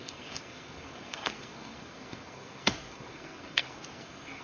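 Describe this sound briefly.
Sharp single knocks of a wooden mallet striking the wooden crossbar joint, about seven spread unevenly through the clip.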